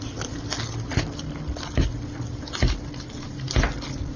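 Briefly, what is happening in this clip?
Wooden chopsticks stirring instant noodles in a paper cup of broth.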